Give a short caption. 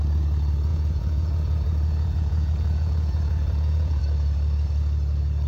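Honda Valkyrie GL1800C's flat-six engine idling steadily through a short exhaust.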